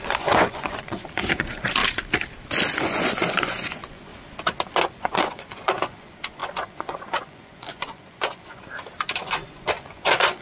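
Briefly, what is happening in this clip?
Packaging of a disposable barbecue being handled: the cardboard box and its paper and plastic wrapping crinkle and rustle in scattered bursts.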